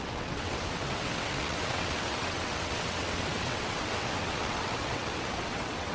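Steady, even rushing noise of outdoor ambience with no distinct events.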